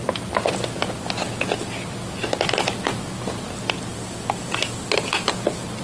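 Irregular small clicks and crackles of a plastic speaker housing being handled and worked with a screwdriver during disassembly, with a quick cluster of clicks about two seconds in and another near the end.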